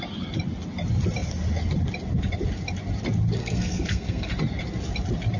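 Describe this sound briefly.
Vehicle engine running at low revs, heard from inside the cabin as a steady low hum, with scattered light clicks throughout.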